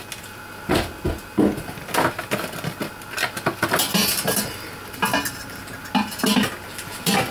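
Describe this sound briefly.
A young red squirrel clambering over a cardboard box, metal tins and a pot lid.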